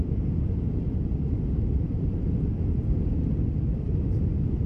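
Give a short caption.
Jet airliner cabin noise during descent, heard from a window seat: a steady low rumble of engines and airflow that does not change.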